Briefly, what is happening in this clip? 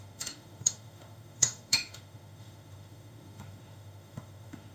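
A metal spoon stirring a dry, crumbly egg-food mix in a glass dish, clinking against the glass in a handful of short, sharp ticks scattered through the stirring.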